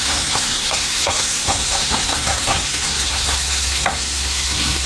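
Chopped bacon frying in a pan on low heat: a steady sizzle with scattered crackles and pops.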